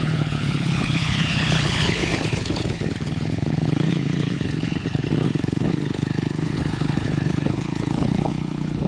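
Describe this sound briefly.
Dirt bike engine running as the bike is ridden, its pitch rising and falling with the throttle.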